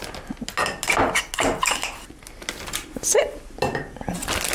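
A spatula scraping and tapping buttercream into a plastic piping bag, with short clicks and crinkling of the plastic bag as it is handled. A brief squeak about three seconds in.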